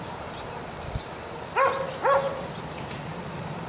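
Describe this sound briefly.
Gadwall quacking.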